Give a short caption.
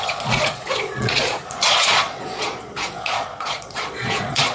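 Yogurt-and-gram-flour batter poured through a plastic strainer into a pan of hot ghee tempering.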